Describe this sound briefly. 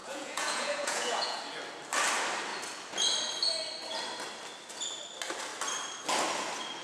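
Badminton play in a large echoing hall.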